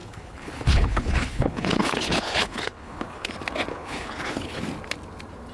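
Handling in an open YETI hard cooler: scrapes, knocks and crackling plastic as a wrapped fish tray is lifted out, busiest in the first three seconds and quieter after.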